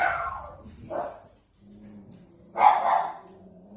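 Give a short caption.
Puppies yapping: four short, high barks.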